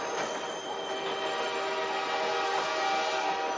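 Narrow-gauge mountain train running, the cars rumbling on the rails under several steady high-pitched tones that stop near the end.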